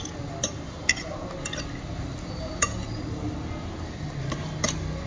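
A few sharp, light clinks of cutlery against a plate, about five spread through the few seconds, over a steady low background hum.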